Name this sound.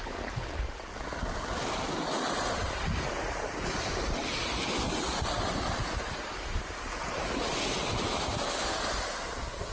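surf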